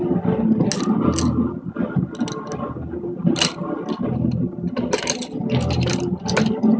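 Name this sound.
baby toy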